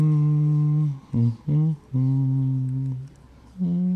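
A man humming a tune to himself: long held notes with a few short ones between them, the last note pitched higher.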